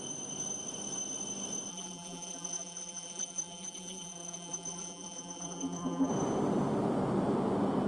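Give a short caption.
E5-series Shinkansen train running slowly along a station platform, with steady high-pitched whining tones over a low rumble.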